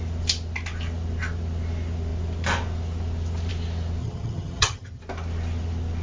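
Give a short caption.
Kitchen handling noises: a handful of sharp clicks and knocks.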